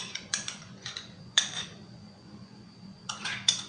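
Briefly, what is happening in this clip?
Metal spoon scraping and knocking against a small bowl and a glass bowl while scooping out mayonnaise: a run of short clicks and scrapes.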